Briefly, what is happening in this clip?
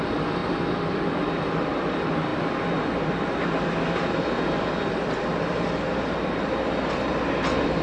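Jet engines of a Boeing 767-300ER airliner running at taxi power as it taxis past, a steady rumble.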